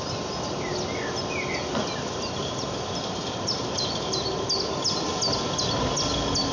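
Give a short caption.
Tram running on the tracks, its rumble fading as it moves off, leaving a low steady hum. A small songbird sings two runs of quick, high, descending notes.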